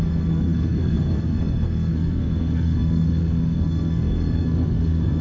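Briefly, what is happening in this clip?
A model aeroplane's motor and propeller running close to the microphone while the model moves along the ground, a steady drone with a high whine.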